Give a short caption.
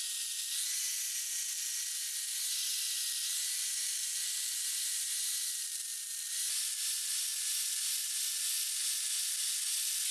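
Corded electric chainsaw running and cutting into a log: a steady high motor whine over the hiss of the chain through the wood.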